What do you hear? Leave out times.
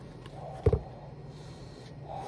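A few short knocks and clicks from plastic food containers and chopsticks being handled at a table.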